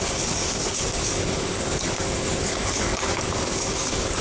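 Paper and card pages of a handmade junk journal being turned and handled: soft rustling with a few light ticks and taps.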